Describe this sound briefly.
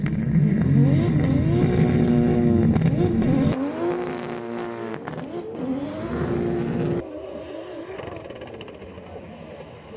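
JZ straight-six engines of two drift cars, a BMW E46 M3 among them, revving hard through a tandem drift, the pitch climbing and falling with each throttle blip, with tyre noise.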